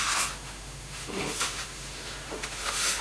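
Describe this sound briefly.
Sheets of watercolour paper being handled and swapped on a board.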